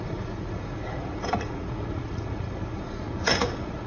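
Ceramic mugs knocking together as they are handled in a crowded cupboard: a faint tap about one and a half seconds in, then one sharp clink about three and a half seconds in, over a low steady background hum.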